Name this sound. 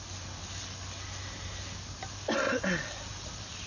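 cough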